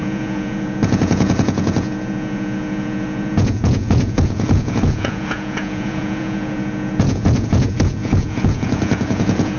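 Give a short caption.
A LAV-25 light armored vehicle's turret gun firing repeated short bursts of several rounds each. The shots sound over a steady drone from the running vehicle.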